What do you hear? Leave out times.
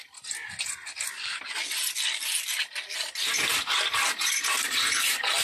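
Small kewai (climbing perch) fish being rubbed and scraped by hand against a wet, rough concrete floor: a rasping scrape of many quick strokes.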